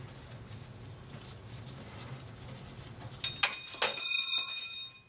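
A metal hand tool is dropped about three and a half seconds in. It clatters in a few quick hits and rings with a bright metallic tone for about a second and a half. Before the drop there is a low steady hum.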